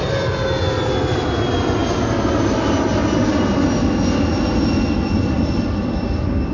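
Twin-engine regional jet climbing out after takeoff: a steady rush of jet noise with several high whines that slide slowly down in pitch.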